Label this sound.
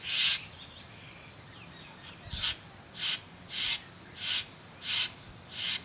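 bowerbird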